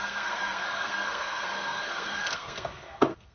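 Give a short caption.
A pressed-steel toy fire truck rolled and handled on a wooden bench: scattered light knocks, clicks and rattles.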